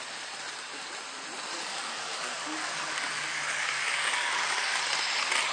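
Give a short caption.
Toy train running on its track.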